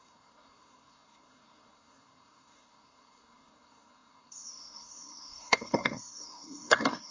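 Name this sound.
bamboo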